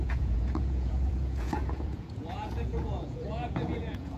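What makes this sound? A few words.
tennis ball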